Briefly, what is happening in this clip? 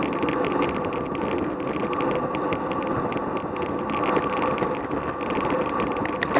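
Wind rushing over the microphone and tyres humming on asphalt as a road bicycle rides in a racing group at about 22 to 25 mph, a steady noise with a faint drone.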